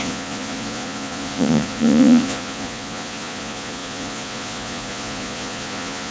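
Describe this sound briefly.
Shrimp simmering in a garlic butter sauce in a frying pan, a steady soft sizzle and bubbling.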